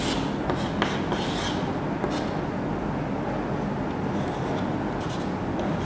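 Chalk scraping on a chalkboard as a large circle and small marks are drawn, with a sharp tap of the chalk about half a second in and another near the end.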